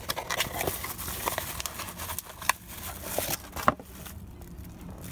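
Cardboard box and plastic bubble wrap crinkling and rustling as a packaged part is taken out and unwrapped: irregular crackles for about four seconds, a sharp click, then quieter handling.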